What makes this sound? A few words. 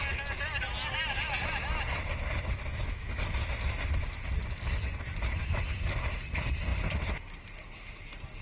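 wind and water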